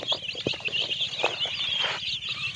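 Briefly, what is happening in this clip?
A flock of baby chicks peeping continuously, many high chirps overlapping.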